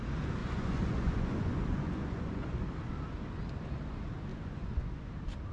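Beach ambience: a steady rushing noise of wind and small surf, swelling for a moment about a second in.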